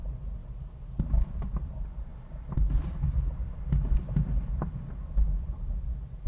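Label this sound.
fireworks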